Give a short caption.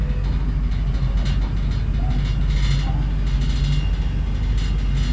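Z 20500 double-deck commuter train heard from on board: a steady low rumble with a faint steady tone.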